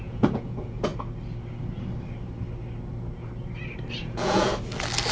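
Two short sharp clicks a little under half a second in and about half a second later, then, from near the end, foil trading-card pack wrappers crinkling and rustling as the packs are handled.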